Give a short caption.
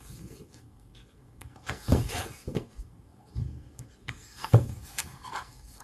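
Pages of a large photobook being turned and smoothed by hand.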